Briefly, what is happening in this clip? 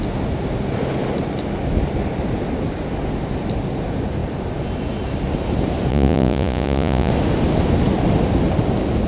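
Wind rushing over a GoPro's microphone as a paraglider flies.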